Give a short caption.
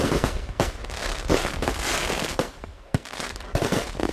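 A fireworks battery firing.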